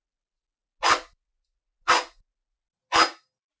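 ClearPath integrated servo motor driving a toothed-belt linear stage through three quick moves, each a short whirring burst about a second apart. It is running five percent faster than the stepper's top speed without stalling.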